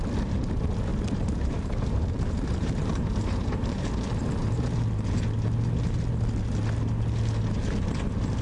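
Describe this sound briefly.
Truck engine running and tyre and road noise heard from inside the cab while driving along a muddy, rutted dirt road.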